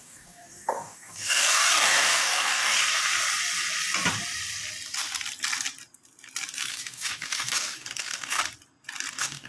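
A loud hiss from the pan and pot on the gas stove starts suddenly and fades over a few seconds, with a single clunk. Then a crinkly plastic snack wrapper is torn open and handled, its crackling stopping just before the end.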